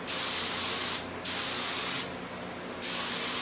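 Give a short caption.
Compressed-air gravity-feed spray gun hissing as paint is sprayed onto a metal frame.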